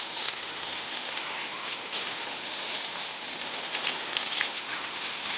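Water splashing and pattering irregularly.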